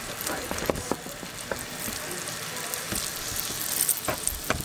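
Onion wedges and red bell pepper sizzling in hot oil in a skillet, a steady frying hiss with a few sharp clicks and pops.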